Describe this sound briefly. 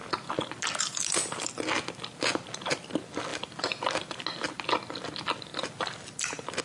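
Close-miked eating: a grilled hot pepper cheese sub topped with potato chips being bitten and chewed, with many sharp crunches of the chips among softer wet mouth sounds.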